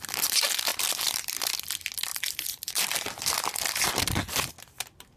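Foil wrapper of a Topps trading-card pack being torn open and crinkled in the hands, a dense crackle for about five seconds that thins to a few light ticks near the end.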